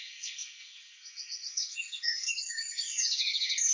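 Several songbirds singing at once, with overlapping chirps and quick trills of evenly repeated notes that grow louder after the first second and a half.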